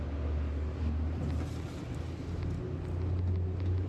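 A loud, steady low hum fills the background. Over it comes light scraping and tapping as a plastic scraper gathers meat-croquette filling on a stainless-steel counter.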